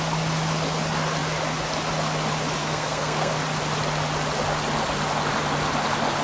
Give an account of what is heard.
Soundscapes > Nature
Distant Waves on Beach
Distant ocean waves on the beach. Recorded on the Isle of Man, Glen Maye Beach. Recorded with Rode NTG5, Tascam DR40.
ocean, sea, beach, waves, coast, shore